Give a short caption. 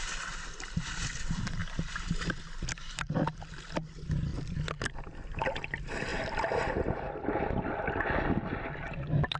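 Seawater splashing and sloshing at the waterline as a mesh net bag is hauled up through the surface, water pouring from the mesh.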